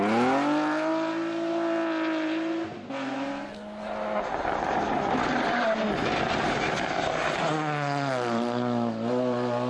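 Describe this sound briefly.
Rally cars at full throttle on a tarmac stage, passing one after another. Engines rev hard and drop through gear changes.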